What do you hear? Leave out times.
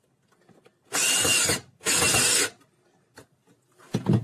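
Makita LXT cordless drill-driver driving screws through a plank into old pallet wood.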